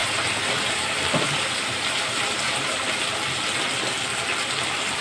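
Mustard oil sizzling steadily in a kadai around freshly added Kashmiri chilli powder and whole spices.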